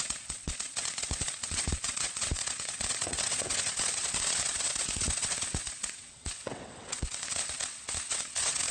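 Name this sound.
firework fountain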